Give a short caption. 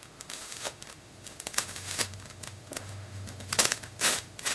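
Dayan + MF8 pentahedron twisty puzzle being turned by hand: irregular clicks and clacks as its plastic layers are twisted past one another.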